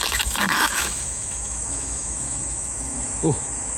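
Insects chirring steadily in a high band, with a burst of rustling and snapping clicks in the first second, as of a plant being handled and picked, and a short falling sound about three and a half seconds in.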